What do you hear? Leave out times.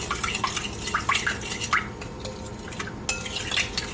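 Metal spoon clinking and scraping against a small ceramic bowl as instant yeast is tapped out into a glass bowl of milk and sugar.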